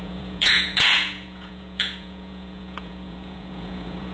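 Aluminium Pepsi can being snapped open: two sharp cracks about a third of a second apart, the second trailing into a short fizz, then a smaller click about a second later. A steady electrical hum sits underneath.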